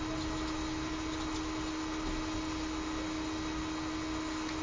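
A steady electrical hum: one constant, unwavering tone over a low rumbling hiss, with nothing else of note.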